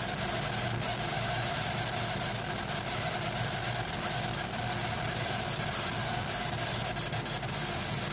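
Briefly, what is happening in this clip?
Laser engraver running as it burns a design into a wooden panel: a steady mechanical hum and hiss from its fans and motors.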